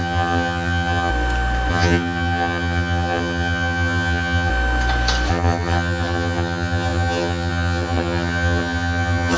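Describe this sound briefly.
Hydraulic pump running steadily with a low hum and a high whine while a hydraulic ram pulls copper windings out of an A/C compressor stator.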